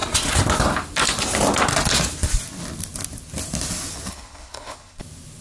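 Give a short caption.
A page of a large art album being turned by hand.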